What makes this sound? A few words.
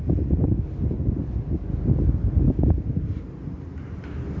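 traffic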